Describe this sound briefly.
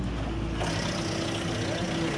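Tractor-mounted PTO wood chipper running steadily off the tractor engine.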